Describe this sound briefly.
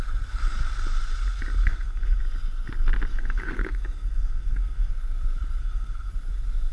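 Wind buffeting the action camera's microphone over the hiss and scrape of skis sliding on packed snow during a downhill run.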